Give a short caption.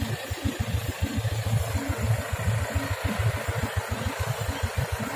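Yanmar AW70V combine harvester's diesel engine running steadily at a constant speed, a dense low rumble, while grain is being unloaded into sacks at its outlet.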